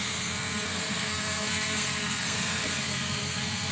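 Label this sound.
drone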